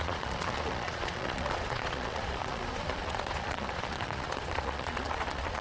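Steady outdoor noise with a low rumble and many irregular sharp ticks, like rain pattering on a surface close to the microphone.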